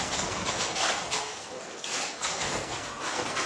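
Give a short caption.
Water-powered sawmill running, its wooden cog wheel meshing with a wooden trundle gear, wood on wood, with a dense continuous clatter of knocks.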